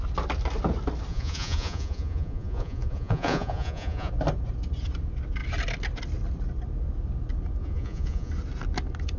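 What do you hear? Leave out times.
Handling noises at a table: intermittent rustling and scraping of trading cards and their packaging.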